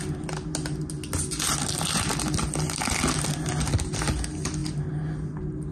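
Trading-card pack wrapper crinkling as it is handled and opened by hand, with many quick small clicks. The rustling is loudest between about one and a half and three seconds in.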